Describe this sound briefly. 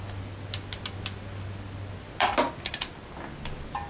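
Scattered ratcheting clicks and metal clinks from a small inch-pound torque wrench and socket as the clutch pressure-plate bolts are snugged down.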